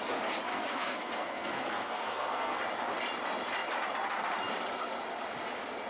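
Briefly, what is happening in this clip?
A train passing at close range, its wheels rolling and clattering over the rails with a continuous run of irregular sharp clicks and knocks.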